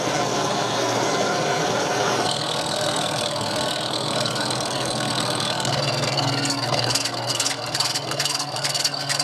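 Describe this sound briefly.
Large Berry metal lathe running and turning the crankcase of an Alvis radial aero engine, its drive giving a steady mechanical hum.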